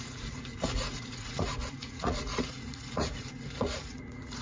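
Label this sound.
kitchen knife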